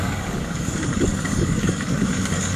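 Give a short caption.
Kubota DC-70 PLUS rice combine harvester running steadily as it cuts and threshes rice: a diesel engine hum over the rushing noise of the header and threshing machinery.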